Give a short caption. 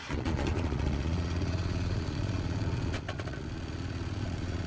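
Cub Cadet 1450 garden tractor's single-cylinder Kohler engine, cold-started after sitting about a month.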